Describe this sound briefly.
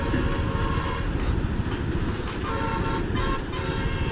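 Bajaj Pulsar NS200 single-cylinder motorcycle being ridden, engine running under steady road and wind noise.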